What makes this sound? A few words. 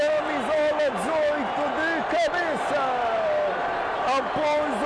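commentator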